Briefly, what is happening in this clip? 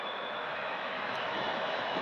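Boeing 777 freighter's twin GE90 turbofans on final approach with gear down, growing louder as the jet comes in low overhead.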